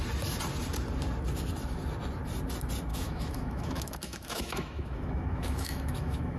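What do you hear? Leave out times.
Cardboard box flaps opened and folded back by hand, the cardboard rubbing and scraping, with a few sharp clicks.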